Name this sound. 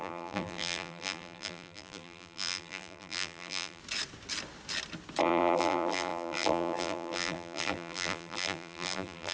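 ratchet wrench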